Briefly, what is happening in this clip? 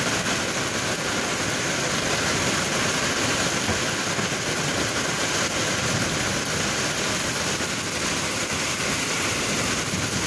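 Heavy hail and rain pelting down in a steady, dense roar.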